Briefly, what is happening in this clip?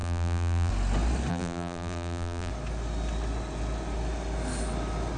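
Massey Ferguson 6465 tractor engine running steadily under the load of a plough.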